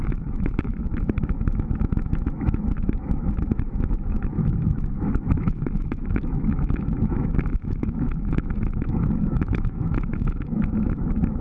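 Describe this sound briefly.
Surly Moonlander fat-bike ridden over snow: a loud, steady rumble of the wide tyres rolling and the bike rattling, with many small clicks throughout.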